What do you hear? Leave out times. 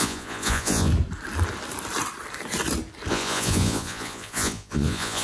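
Hands kneading, stretching and pressing a large mass of glossy slime mixed with clay and glitter, giving a steady stream of irregular crackles and clicks.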